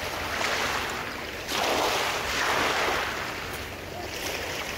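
Small waves washing up on a shingle beach, swelling and falling back, with the loudest surge starting a little under two seconds in.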